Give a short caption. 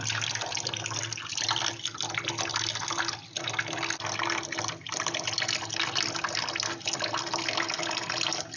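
Kitchen faucet running into a shallow stainless steel sink.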